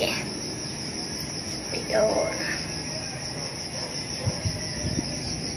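Steady high-pitched chorus of insects calling from the surrounding tropical forest, with a faint voice briefly about one and a half seconds in.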